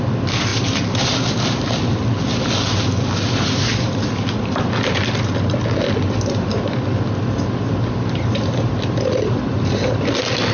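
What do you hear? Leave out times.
Soft chewing and handling of fast food with a few scattered clicks and knocks.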